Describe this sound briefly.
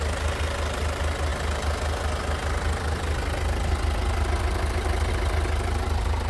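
A 2014 Hyundai Santa Fe's engine idling steadily, heard close up in the open engine bay.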